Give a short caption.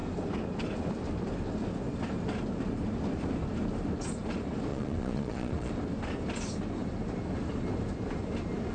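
ALCO RSD-1 diesel locomotive rolling along, heard from its cab: a steady low engine drone with the wheels clicking over the rail.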